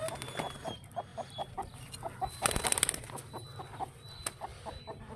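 Chicken clucking in a string of short repeated calls, with one longer gliding call at the start. A brief rustling burst sounds about two and a half seconds in.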